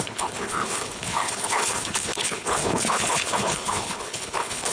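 Maremma dogs scrambling over round hay bales: irregular rustling and crunching of dry hay, busiest about two to three and a half seconds in, with the dogs panting.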